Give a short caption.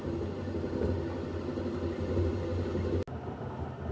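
Plastic-scrap recycling machine with a spinning drum running with a steady motor hum.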